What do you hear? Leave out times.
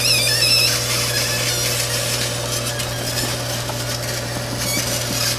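Fiber laser engraving steel: a high fizzing hiss from the beam on the metal that swells and fades as the beam moves, over a steady low hum from the machine.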